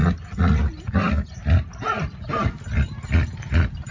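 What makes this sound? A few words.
horse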